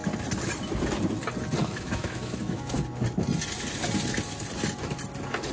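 Racing pigeons crowding to feed: wings flapping and many quick, irregular taps of beaks pecking grain from metal feed troughs on a wooden floor, the loudest taps about three seconds in.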